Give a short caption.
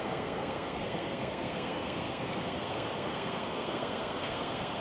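Steady rush of ocean surf and wind on an open sandy beach.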